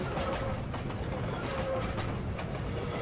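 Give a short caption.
Steady low rumble with a constant noisy hiss, scattered clicks and short faint tones now and then.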